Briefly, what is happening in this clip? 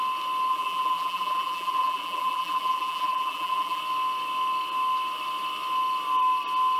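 A steady high-pitched whistling whine.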